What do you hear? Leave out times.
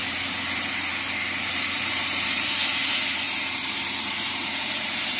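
Horizontal plastic flake dryer running: a steady motor hum under a continuous rushing hiss.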